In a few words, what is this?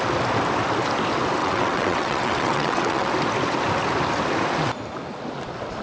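stream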